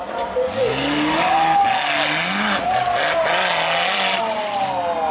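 An off-road 4x4's engine revving up and down, rising and falling in pitch several times, over a rushing noise.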